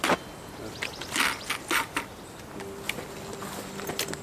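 Hikers walking on a stony dirt trail: an irregular series of sharp clicks and crunches from boots and trekking-pole tips striking stones.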